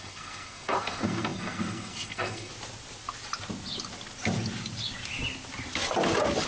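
Two wrenches knocking and turning on a brass PEX fitting, a few sharp metal knocks with the loudest cluster near the end, while water from the plumbing being drained splashes and drips.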